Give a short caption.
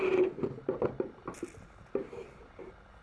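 Cardboard packaging being handled: rustles and taps.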